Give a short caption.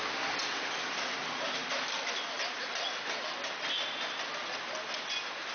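Busy city street ambience: a steady wash of traffic noise and indistinct voices of people nearby, with scattered small knocks and clicks.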